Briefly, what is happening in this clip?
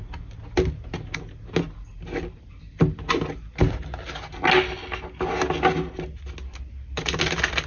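A deck of tarot cards shuffled and handled by hand: irregular rapid clicks, rustles and slaps of the cards, with a few sharper knocks.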